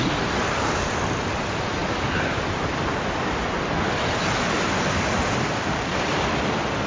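Sea waves washing and surging against the shore with wind buffeting the microphone, a steady rush of noise.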